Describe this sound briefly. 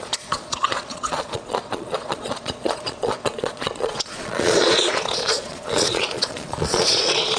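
Close-miked eating sounds of soft, sauce-coated beef bone marrow: wet chewing and lip smacks as a steady run of small clicks.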